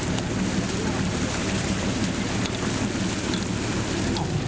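Steady rush of splashing, churning seawater as a hooked stingray thrashes at the surface beside a boat's hull.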